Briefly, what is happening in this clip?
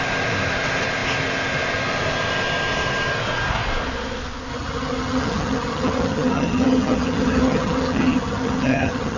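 Bee vacuum running steadily as its hose sucks up honeybees, with the bees buzzing.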